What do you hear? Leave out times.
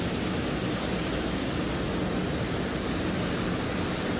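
Steady, even rushing noise on the launch-pad microphone feed, unchanging throughout.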